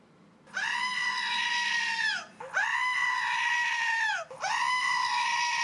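Three long, loud goat-like screams, each about a second and a half, held on one pitch and then dropping off at the end.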